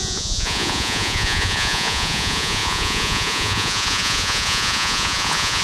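Floor-fountain water jets spraying and splashing onto paving, a steady rushing hiss that begins about half a second in. A brief high gliding call rises over it near two seconds.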